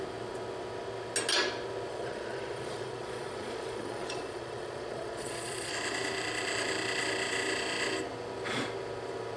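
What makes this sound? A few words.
wood lathe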